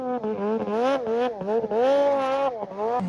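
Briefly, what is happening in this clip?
Two-stroke mountain snowmobile engines revving in deep powder, the pitch climbing and falling again and again with the throttle.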